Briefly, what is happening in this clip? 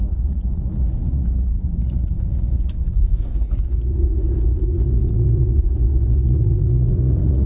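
Ford Explorer Sport's twin-turbo V6 through an aftermarket Borla exhaust, heard from inside the cabin with the window up. It starts as a low steady exhaust rumble while driving.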